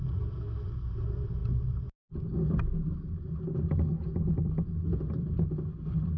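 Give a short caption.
Sailing trimaran under way: wind buffeting the action camera's microphone as a deep, steady noise, mixed with water rushing past the hulls, and scattered clicks and knocks from the boat.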